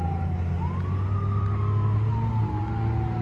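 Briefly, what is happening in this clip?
Fire engine siren wailing, each cycle rising quickly and falling slowly; the sweeps speed up and grow fainter as the engine drives away.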